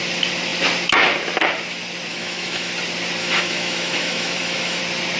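A metal spoon knocking and clinking against a ceramic bowl while a filling is mixed, with two sharp knocks about a second in, half a second apart, and a few lighter taps around them. A steady low hum runs underneath.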